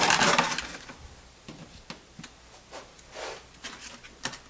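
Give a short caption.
Foam model airplane being slid and handled on a workbench.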